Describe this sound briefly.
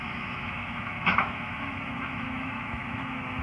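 Diesel engines of a wheeled excavator and a tractor running steadily while the excavator loads soil into the trolley.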